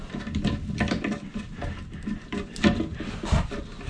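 Plastic toilet-seat hinge hardware being worked by hand with a Phillips screwdriver to tighten the mounting bolt: a run of small, irregular clicks, taps and scrapes.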